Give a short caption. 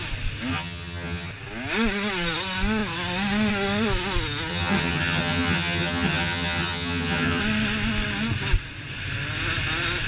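Supermini motocross bike's engine at race pace, heard from onboard: revving up and down again and again as the rider shifts and rolls on and off the throttle, with brief cuts in the sound, and wind rushing over the microphone.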